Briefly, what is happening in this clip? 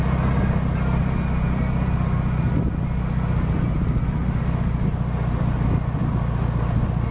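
Trike engine running steadily under way.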